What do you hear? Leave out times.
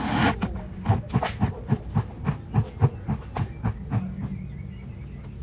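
A broom sweeping cut grass.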